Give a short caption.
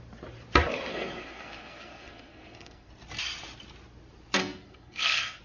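Hotel-room cabinet doors and drawers being opened and shut: a series of knocks and thuds.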